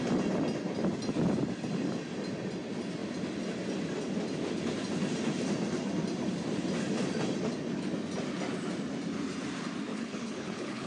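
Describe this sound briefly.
Freight train tank cars rolling past close by: a steady rumble of the cars with wheels clattering over the rail joints.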